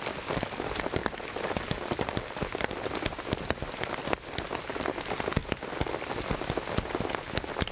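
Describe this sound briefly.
Heavy rain falling steadily: a continuous hiss thick with sharp, close drop hits.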